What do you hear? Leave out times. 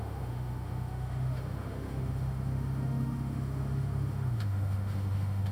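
An engine running at low, steady revs.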